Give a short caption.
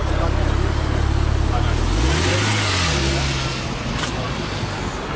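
Car engine idling with a low steady hum.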